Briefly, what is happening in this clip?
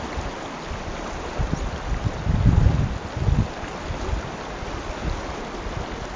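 Shallow, rocky mountain creek running steadily over stones in a constant rushing babble.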